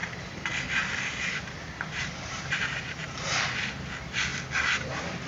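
Chalk scratching on a small blackboard in a series of short, irregular strokes as a word is written out.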